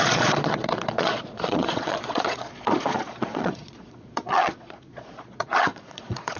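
Cardboard boxes of trading cards being handled: small card boxes pulled from their display box and slid and set down on a table, with rubbing and scraping of cardboard, and two louder brief scrapes about four and a half and five and a half seconds in.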